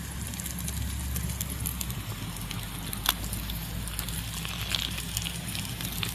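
A Swiss fire log burning under a cast iron skillet of sausages: soft crackling and sizzling, with scattered small pops and one sharper pop about three seconds in.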